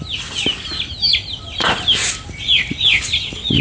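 Chicks peeping: a steady run of short, high chirps that fall in pitch, several a second, with a couple of brief scuffing noises about two seconds in.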